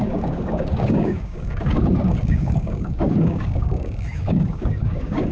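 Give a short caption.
Wind buffeting the microphone on a small fishing boat at sea, in uneven gusts over a low rush of water against the hull.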